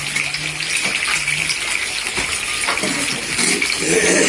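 Metal scrapers working thick, cooling sugarcane jaggery paste in a wide shallow pan: wet scraping and squelching of the sticky syrup, louder about four seconds in.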